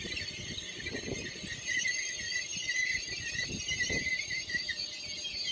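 Continuous high-pitched metallic squeal from an approaching freight train hauled by a BR 186 electric locomotive, over a low rumble of the train on the rails.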